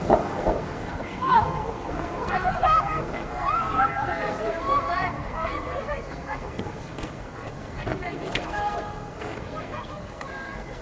Bonneval-sur-Arc, France - Bonneval in the winter
Bonneval sur Arc in the Winter, snow field at 6pm, children playing and sledging
by F Fayard - PostProdChahut
Sound Device 633, MS Neuman KM 140-KM120
France métropolitaine, France, 10 February 2016, 18:00